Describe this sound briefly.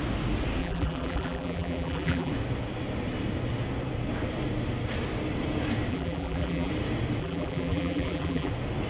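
Freight train wagons rolling past on the main line.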